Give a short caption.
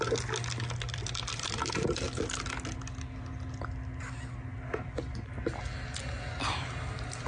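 Sipping soda through a straw from a lidded plastic cup held close to the microphone.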